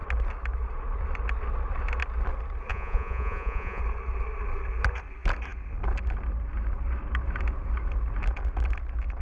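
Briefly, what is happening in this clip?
Mountain bike riding heard through an action camera: heavy wind rumble on the microphone and rolling tyre noise, with frequent sharp rattles and knocks from the bike over rough ground. The noise drops away briefly a few times.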